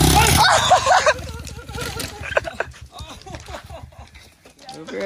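Pit bike engine running loudly under throttle as it hits a jump ramp, with people shouting over it. About half a second in, the engine sound stops abruptly, leaving faint voices and a few scattered clicks and knocks.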